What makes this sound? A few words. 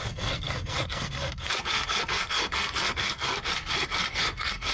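hand saw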